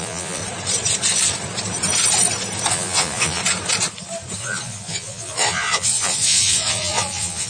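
A metal spatula scraping and knocking against a nonstick frying pan as a bread omelette is worked and flipped, with a steady sizzle of frying underneath.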